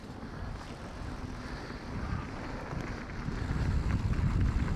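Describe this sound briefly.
Wind buffeting the microphone of a bike-mounted action camera, over the rolling rumble of mountain bike tyres on wet gravel.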